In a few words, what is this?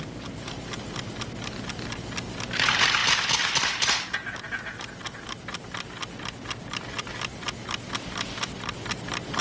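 clicking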